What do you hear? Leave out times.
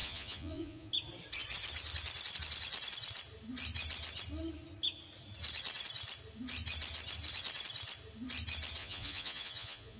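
Male olive-backed sunbird singing.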